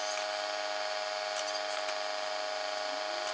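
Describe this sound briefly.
A steady machine hum made of many fixed tones runs throughout. Now and then come faint clicks and scrapes of small hand tools and metal printhead parts being handled.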